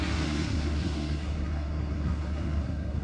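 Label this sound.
engine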